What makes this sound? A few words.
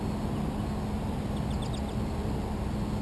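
bird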